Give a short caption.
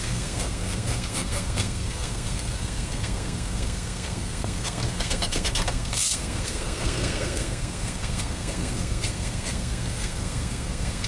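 Pencil scratching faintly across sketchbook paper in short, quick strokes.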